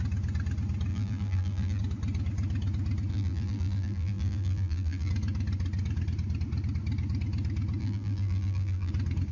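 Harley-Davidson motorcycle's V-twin engine idling steadily with an even, low-pitched beat.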